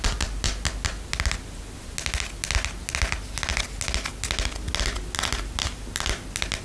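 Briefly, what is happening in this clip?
Long fingernails tapping quickly on a passport's cover, a fast, uneven run of crisp taps with a few brief pauses.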